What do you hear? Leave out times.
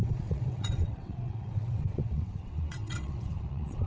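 Light clinks of small hard objects being handled, about seven sharp ticks spread unevenly through, over a steady low rumble.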